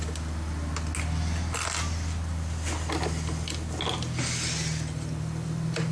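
Small irregular metallic clicks and a brief scrape of steel parts as the front axis pin is pushed through an AK-47's hammer and receiver, over a steady low hum.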